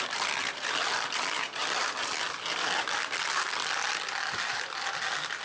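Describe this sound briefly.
A chimpanzee running about with a bottle, making a continuous loud clattering and rattling with many sharp knocks.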